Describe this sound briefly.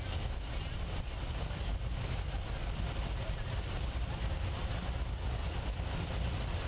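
Steady low rumble of wind buffeting the microphone, over an even outdoor background hiss with no distinct events.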